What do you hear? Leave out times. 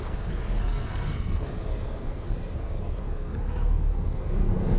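Inside a moving truck cab: the diesel engine's steady low drone under road noise, with the cab rattling and clattering as it goes.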